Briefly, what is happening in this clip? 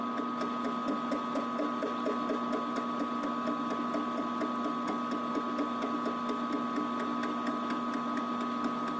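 Round column milling machine running a homemade single-tool fly cutter across the cast-iron flange face of a Cummins 5.9 exhaust manifold, milling it flat. The motor's steady whine runs under a fast, even ticking of the cutter's interrupted cut, which grows louder at times.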